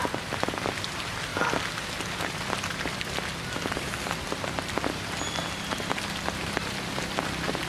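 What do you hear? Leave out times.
Heavy rain falling steadily on forest leaves, a dense even patter of drops.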